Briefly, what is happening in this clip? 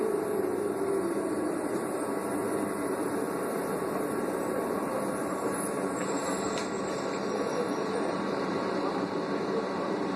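Cabin running noise of a 2001 New Flyer C40LF bus repowered with a Doosan CNG engine: a steady engine and road hum while under way.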